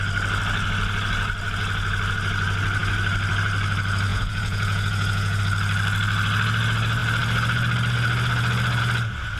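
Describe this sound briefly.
Pickup truck engine running steadily while the truck drives through mud, with the revs rising and falling a few times.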